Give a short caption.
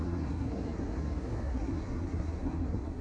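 Log flume boat riding through the ride's covered lift section, heard from aboard.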